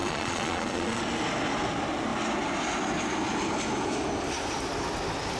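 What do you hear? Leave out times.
Jet aircraft noise.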